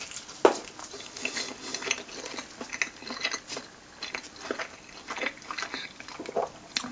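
A person bites into a slice of chicken döner-style pizza about half a second in, then chews it with quiet, irregular clicking and crackling mouth sounds.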